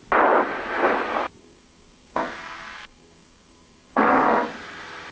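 Bursts of static hiss on the cockpit radio audio: three separate rushes, each about a second long, one just after the start, one in the middle and one near the end.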